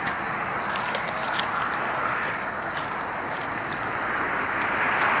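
Highway traffic running as a steady hiss that swells toward the end as a vehicle passes, under crickets calling on one high, unbroken note, with a few faint clicks.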